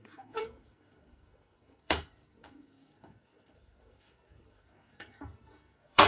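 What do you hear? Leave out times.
A spatula scrapes and knocks against a nonstick kadhai and a steel plate as thick cooked lauki barfi mixture is emptied out for setting, with clunks of the pan.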